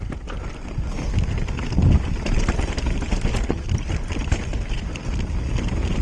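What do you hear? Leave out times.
Specialized Turbo Levo e-mountain bike riding down a rocky trail: tyres crunching over stones and the bike rattling over bumps, a dense run of quick clicks and knocks with a low rumble beneath.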